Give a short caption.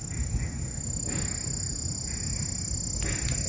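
Insects singing.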